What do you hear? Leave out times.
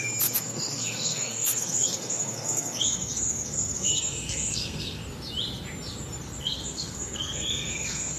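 Many small birds chirping in short, sharp notes throughout.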